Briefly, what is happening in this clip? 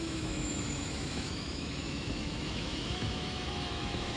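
Huina remote-control excavator's small electric motors whining as the boom and bucket dig and lift, the whine gliding in pitch as the arm moves. Underneath is a steady rush of wind and surf.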